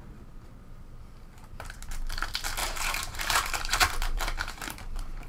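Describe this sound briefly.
Foil wrapper of a trading-card pack crinkling and tearing as it is opened.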